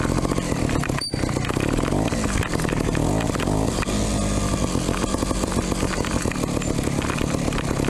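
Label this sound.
motorcycle engine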